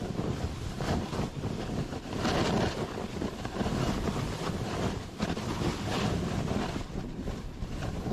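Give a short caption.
Wind buffeting the microphone in loud, gusting surges.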